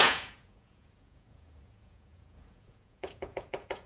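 A short metallic clatter as tweezers are set down on a wooden tabletop. Near the end, a quick run of light knocks, about six a second, as small metal lock parts are tapped and handled against a wooden pin tray.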